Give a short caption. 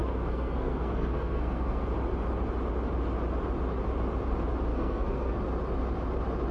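Steady low drone and rumble of a large car ferry's machinery, heard on its open deck.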